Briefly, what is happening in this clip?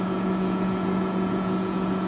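Steady electrical hum made of a few constant tones.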